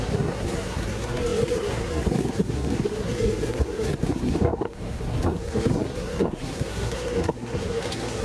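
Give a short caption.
Small outboard motor on an inflatable dinghy running steadily at speed, a constant drone that wavers slightly in pitch, with wind buffeting the microphone in repeated gusts.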